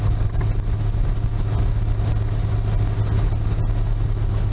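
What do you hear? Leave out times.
1948 Dodge 1.5-ton truck's flathead six-cylinder engine and drivetrain running steadily, heard from inside the cab. It holds an even low hum with no clear rev change or gear shift.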